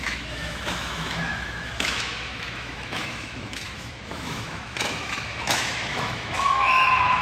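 Scattered thuds and knocks in a large room, with a squeaky tone sliding slowly downward near the end.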